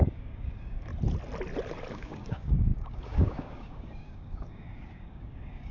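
Sounds from a fishing kayak on the water: a few dull knocks and bumps on the hull, with wind on the microphone.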